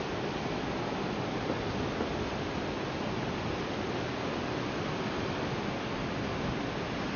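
Steady, even roar of jet airliner engines on the runway, with no rise or fall.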